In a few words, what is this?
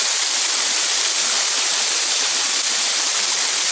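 waterfall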